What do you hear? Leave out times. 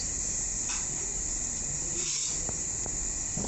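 Crickets chirping steadily in a high, even hum.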